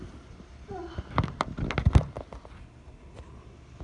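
A quick cluster of sharp clicks and knocks about one and a half seconds in, the loudest just past the middle, with one more click near the end. This is handling noise as the phone filming is moved.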